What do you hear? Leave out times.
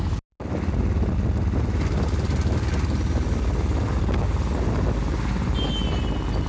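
Steady low engine and road noise of a small vehicle, heard from on board while riding along a street.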